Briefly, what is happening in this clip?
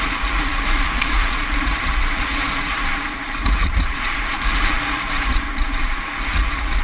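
Downhill mountain bike rattling and clattering over a rocky, gravelly trail, heard from a helmet-mounted camera: a steady rush of wind on the microphone with irregular knocks as the wheels hit stones.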